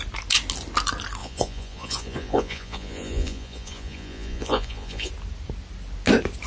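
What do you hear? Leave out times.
Close-up of a person chewing bubble gum with the mouth open: irregular wet smacks and clicks.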